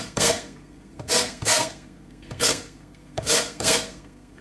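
A lime being zested on a domed stainless-steel grater. The fruit is rubbed across the metal teeth in short rasping strokes, about eight of them, often in pairs.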